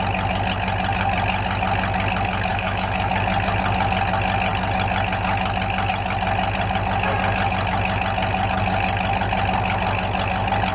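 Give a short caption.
Ford F-5 COE truck's V8 idling steadily, heard close at its twin exhaust tips: an even, unchanging exhaust burble with no revving.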